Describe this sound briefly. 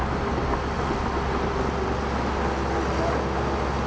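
Shantui crawler bulldozer's diesel engine running steadily under load as the dozer pushes soil, its pitch shifting slightly, with a few sharp clanks along the way.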